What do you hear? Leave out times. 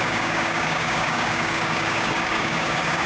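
Heavy diesel engines of a Komatsu WA320 wheel loader and a tandem-axle dump truck running steadily during snow loading.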